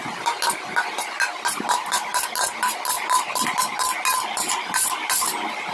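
Stainless steel spoon clinking and scraping against a steel bowl while scooping thick mango pulp, a quick run of ringing metal clicks, about five a second, that stops about a second before the end.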